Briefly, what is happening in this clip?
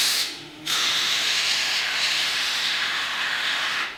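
Aerosol can of shaving foam spraying foam in two long hissing bursts.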